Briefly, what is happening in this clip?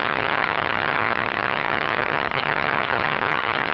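Studio audience applauding, a steady dense clapping that holds at one level throughout.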